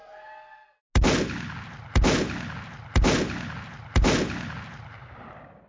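The last chord of a live rock band rings out and fades during the first second. Then come four loud, booming hits, one a second, each dying away in a long echoing tail.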